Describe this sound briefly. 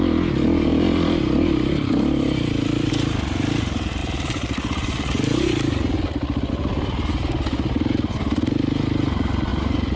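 Enduro motorcycle engine running continuously under load, its revs rising and falling as the throttle is opened and eased off.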